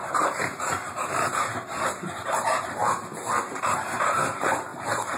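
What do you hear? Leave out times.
Two bulldogs play-fighting, making an unbroken stream of short, irregular vocal noises with frequent louder peaks.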